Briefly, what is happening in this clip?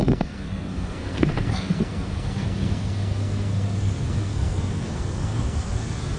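Wind buffeting the microphone in gusts, over the rush of ocean surf.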